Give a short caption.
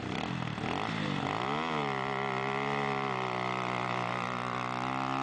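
Sport quad bike's engine revving unevenly.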